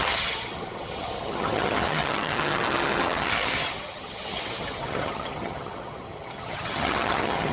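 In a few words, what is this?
waves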